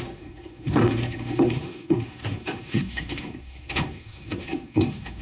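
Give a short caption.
Stiff copper building wire being bent and worked into a metal electrical subpanel with pliers: irregular rustling, scraping and small clicks of wire and tool against the sheet-metal box.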